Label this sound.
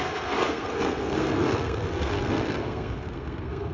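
jet aircraft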